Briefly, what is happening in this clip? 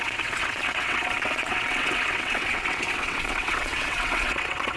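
Spiced chicken pieces deep-frying in hot oil in a wok: a loud, steady sizzle thick with fine crackling.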